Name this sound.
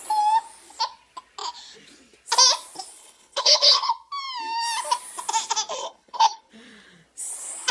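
baby laughter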